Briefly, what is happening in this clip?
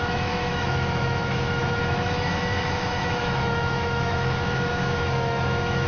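John Deere 8270R tractor's six-cylinder diesel engine running steadily.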